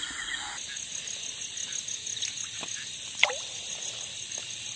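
Night chorus of frogs and insects, with a high chirp pulsing evenly about five times a second. A single sharp click comes a little past the middle.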